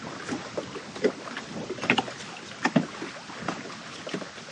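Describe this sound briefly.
Small waves lapping against a boat's hull.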